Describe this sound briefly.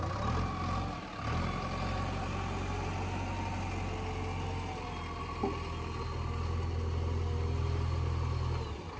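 JCB 3DX backhoe loader's diesel engine running while it digs and loads, its engine note shifting up and down several times, with a steady high whine over it and a few brief clatters.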